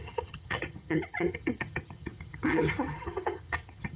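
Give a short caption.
People laughing in short, broken bursts.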